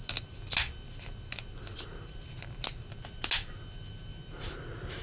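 Benchmade Bugout folding knife being worked in the hand: its AXIS lock and blade give a run of sharp metallic clicks at irregular intervals, about five strong ones with fainter ones between, as the blade is swung open and shut.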